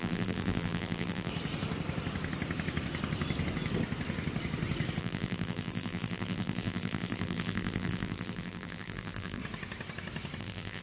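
Low, steady engine rumble of a passing container ship, a fast even throbbing beat that eases off slightly near the end.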